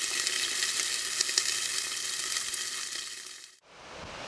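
Loud sizzling hiss with sharp crackles, like food frying in a hot pan, which cuts off about three and a half seconds in. Waves breaking on a rocky shore then fade in.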